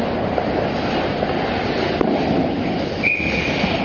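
Ice hockey rink noise of skates and play, with a sharp knock about two seconds in, then a single steady referee's whistle blast of just under a second near the end.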